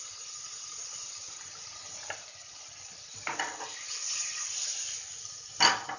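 Butter and oil sizzling as they heat in a pressure cooker, a steady hiss that grows louder around the middle as the fat starts to bubble. A few short clinks, the loudest near the end.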